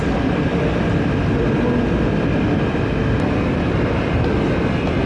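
Steady low rumble of a vehicle in motion, with no distinct events.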